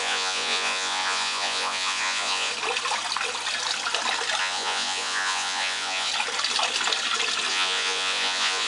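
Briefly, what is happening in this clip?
Water running steadily through a DIY miller table, flowing in a thin sheet over the sloped rubber mat and washing black sand concentrate downslope toward the gold catch hole.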